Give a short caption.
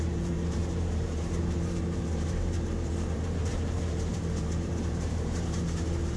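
New Holland grape harvester working a vine row, heard from inside the cab.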